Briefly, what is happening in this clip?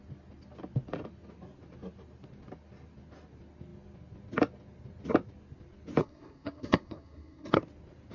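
Chef's knife making accordion cuts down through a raw potato, each stroke ending in a sharp knock as the blade hits the wooden spoon handles and board.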